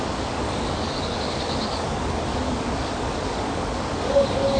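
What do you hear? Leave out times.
Garden birdsong over a steady background hiss.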